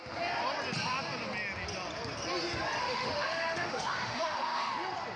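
Basketball game in a gym: a basketball bouncing on the hardwood court amid a steady mix of players' and spectators' voices.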